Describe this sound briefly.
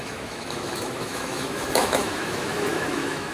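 Steady rumbling background noise at a terminal entrance.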